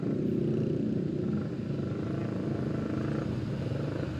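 Motorcycle and scooter engines running in slow, jammed traffic: a steady engine drone with no break.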